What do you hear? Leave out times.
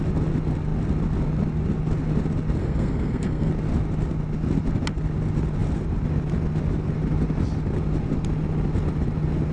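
BMW S1000 XR's inline-four engine running at steady cruising revs, one constant drone with no change in pitch, under heavy wind rush on the helmet-mounted microphone.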